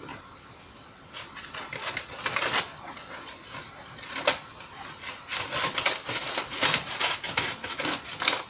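Sheets of coloured paper rustling as they are leafed through and handled, quiet and sparse at first, then a denser run of quick crisp rustles in the second half.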